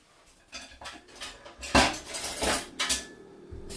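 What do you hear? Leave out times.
Dishes and utensils knocking and clattering several times.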